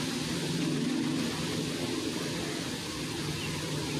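Steady outdoor background noise with a faint low drone, swelling slightly about a second in.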